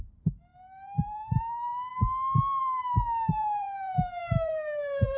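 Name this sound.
heartbeat, siren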